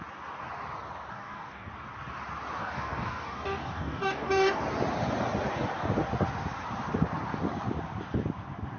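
Vehicle horn giving three quick short toots about halfway through, the last slightly longer, over the steady rush of passing highway traffic.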